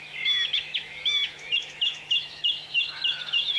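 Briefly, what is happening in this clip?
Songbirds singing and chirping, several at once, with quick runs of repeated notes. A faint steady low hum lies underneath.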